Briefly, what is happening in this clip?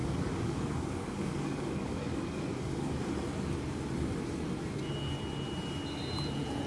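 A passenger ship's engines running with a steady low rumble as it manoeuvres alongside the quay.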